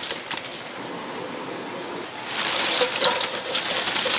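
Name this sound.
frying oil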